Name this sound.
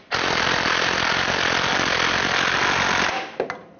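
impact wrench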